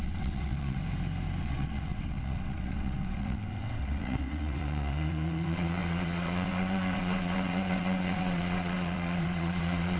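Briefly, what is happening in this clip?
Racing kart engine heard onboard at racing speed, its pitch climbing along the straights and falling off as the driver lifts for the corners.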